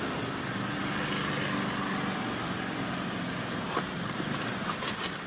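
Steady outdoor background noise with a low hum, and a few short light clicks about four to five seconds in.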